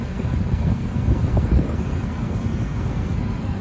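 Air-conditioning blower running in a Hyundai Grand Starex van's cabin: a steady rushing hiss over a low, uneven rumble.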